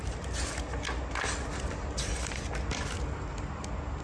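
Pages of a paper instruction booklet being leafed through by hand: a few short rustles and light paper clicks.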